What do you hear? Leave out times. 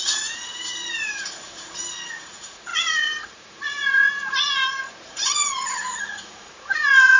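Recorded cat meows played from a smartphone's speaker.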